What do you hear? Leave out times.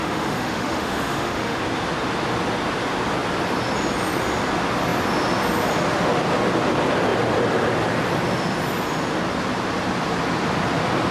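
Seoul Metropolitan Subway electric train pulling in alongside the platform.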